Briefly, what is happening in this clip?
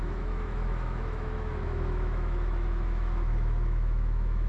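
Diesel engine of a John Deere 3420 telehandler running steadily, heard from inside the cab, with a wavering hydraulic whine as the boom lifts tyres.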